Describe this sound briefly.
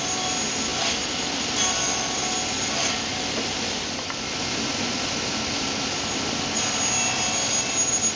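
A sliding table saw cutting through a slab of elm, the blade running steadily with a faint high tone over the noise of the cut.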